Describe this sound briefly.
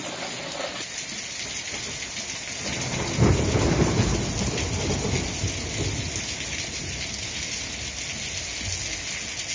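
Heavy rain pouring down during a thunderstorm, with thunder rumbling.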